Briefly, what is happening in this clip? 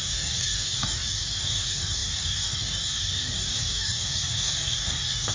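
Steady insect chorus, a continuous high buzzing with no let-up, with a few faint short clicks.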